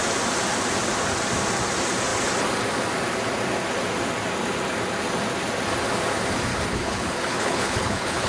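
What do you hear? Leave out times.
Loud steady rush of flowing floodwater.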